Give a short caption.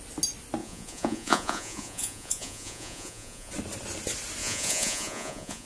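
Metal spoons tapping, clinking and scraping against an iron sizzler plate and ceramic plates as rice and manchurian are scooped and served: a scattered series of light clicks and taps.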